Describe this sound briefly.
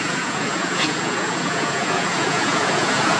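Steady rushing background noise that grows slowly louder.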